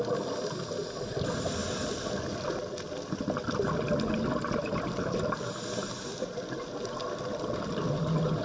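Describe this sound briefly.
Underwater noise heard through a diver's camera: a continuous churning wash of water.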